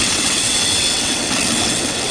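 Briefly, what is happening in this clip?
Intermodal freight train cars rolling past: a steady rumble of steel wheels on the rails with repeated clacks.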